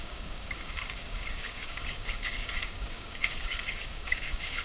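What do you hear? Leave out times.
Metal spatula stirring blended chilli paste in a simmering metal wok over a steady low rumble.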